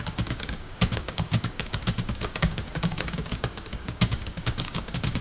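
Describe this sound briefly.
Computer keyboard typing: a continuous run of quick key clicks. It is a background-noise track mixed over the video, not typing done on screen.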